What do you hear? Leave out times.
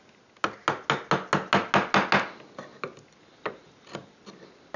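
Wood chisel being struck with a mallet in quick runs of light taps, about nine runs, squaring a corner in walnut.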